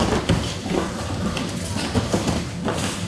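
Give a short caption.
Scattered thuds and slaps of gloved punches and kicks and bare feet on the cage mat during an MMA bout, with indistinct voices in between.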